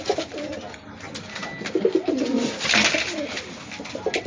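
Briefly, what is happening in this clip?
Domestic fancy pigeons cooing repeatedly in a low, wavering warble.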